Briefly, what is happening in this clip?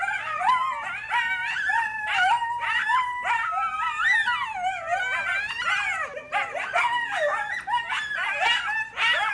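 A group of coyotes yipping and howling together, many wavering calls overlapping, rising and falling in pitch.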